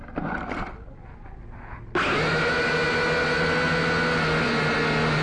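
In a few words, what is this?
drone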